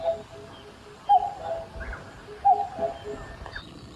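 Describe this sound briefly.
Common cuckoo calling its two-note "cuck-oo" over and over.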